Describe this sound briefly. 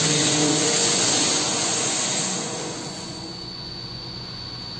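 Automatic pneumatic wire mesh welding machine running.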